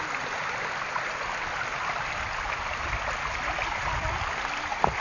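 Stream water rushing steadily, with one brief knock about five seconds in.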